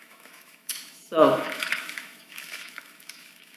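Plastic packaging crinkling and rustling as it is handled and pulled open, with a brief falling vocal sound from the person about a second in.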